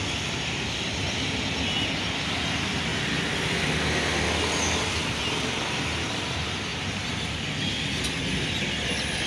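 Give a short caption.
Steady street noise with traffic going by, and a few sharp clinks now and then.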